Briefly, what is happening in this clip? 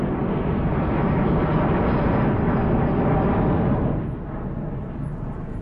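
Jet airliner taking off and climbing.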